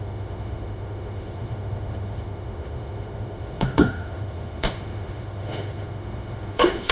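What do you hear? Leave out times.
A spatula scraping and knocking against stainless steel mixing bowls as whipped cream is folded into chocolate mousse.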